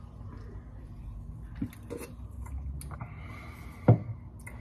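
A man drinking soda from a can, with soft swallowing sounds and small clicks. About four seconds in comes a single sharp thump, the loudest sound.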